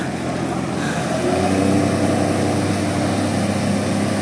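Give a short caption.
Outboard motor on a small open motorboat running.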